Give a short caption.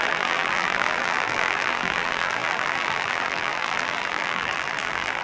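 A concert-hall audience applauding at length as an orchestral piece ends.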